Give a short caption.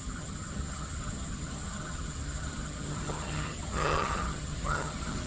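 Jungle streamside ambience: a steady high-pitched insect drone.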